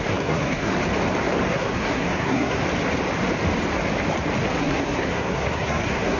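Shallow river water rushing over rocks in small rapids: a steady, loud, unbroken noise.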